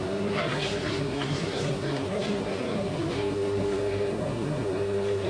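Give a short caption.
Gorenje SensoCare washing machine humming steadily with its drum at rest during a service-mode test.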